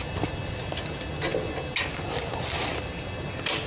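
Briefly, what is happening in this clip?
Scattered sharp metallic clicks and knocks as the homemade sawmill's steel frame and chainsaw mount are handled and adjusted, coming in small clusters of two or three.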